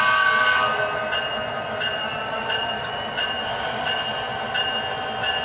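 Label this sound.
train horn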